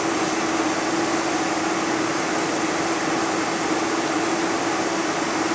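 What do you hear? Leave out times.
Steady cabin drone of a Boeing 747-400 on the ground, its GE CF6 turbofans at low taxi thrust.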